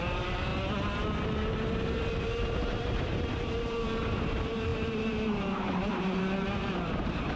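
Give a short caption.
Rok GP 125cc two-stroke kart engine heard onboard at full race speed.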